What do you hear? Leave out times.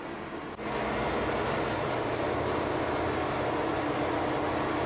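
Steady running noise heard inside a pickup truck's cab: the engine and the cab's heater fan, with a low steady hum.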